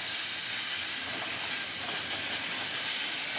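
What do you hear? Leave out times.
Hypertherm-powered CNC plasma torch cutting sheet metal: the arc and its compressed-air jet give a steady, loud hiss.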